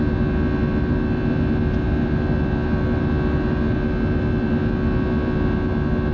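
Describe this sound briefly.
Airbus A320 jet engines heard from inside the cabin during the climb after takeoff: a steady loud drone with whining fan tones over a deep rumble.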